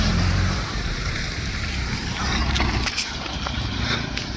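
Wind buffeting the microphone in thick blowing cloud: a loud, uneven low rumble that eases after about three seconds, with a few sharp clicks near the end.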